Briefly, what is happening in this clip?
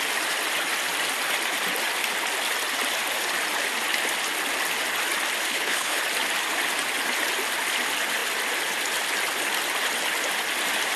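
Small mountain creek running over rocks and riffles: a steady rushing of flowing water.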